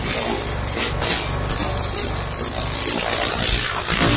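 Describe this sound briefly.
Pulsed laser cleaner ablating the surface of a steel gear tooth: a steady electric buzz with a thin high whine over a low hum.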